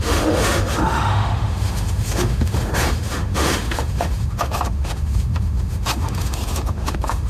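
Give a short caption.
Handling noise from hands and the Kostal sleeve removal tool being worked onto the 6R80 transmission's connector sleeve: rubbing and scraping with scattered small clicks over a low steady hum.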